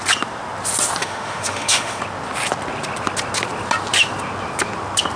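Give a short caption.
Tennis balls struck by rackets and bouncing on a hard court in a fed hitting drill.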